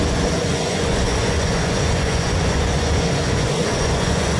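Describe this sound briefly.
Steady, loud drone of running machinery with a constant low hum and no breaks.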